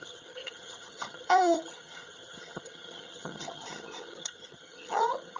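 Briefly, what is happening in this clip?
Young infant cooing.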